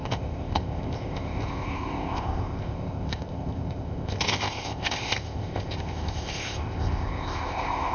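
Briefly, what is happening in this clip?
Biting into and chewing a crunchy battered Korean corn dog: scattered crisp crunches and clicks.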